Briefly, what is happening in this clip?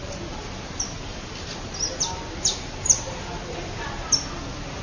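Saffron finch giving short, high chip calls.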